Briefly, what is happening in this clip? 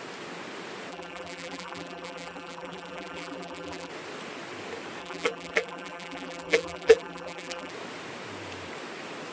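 Steady rush of flowing river water.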